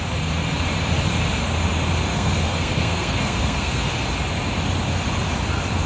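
Steady hiss of escaping steam from a 15-inch-gauge 0-4-2T tank locomotive standing with steam blowing out low at its front, over a steady low rumble.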